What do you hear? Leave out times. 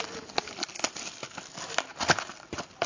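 Plastic shrink wrap crinkling and tearing as it is stripped off a sealed hockey card box, with irregular crackles and cardboard rustling as the box is handled and opened.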